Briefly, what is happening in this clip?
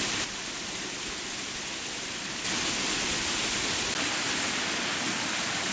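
Water from a small waterfall and stream, splashing and rushing steadily over rocks into a pool.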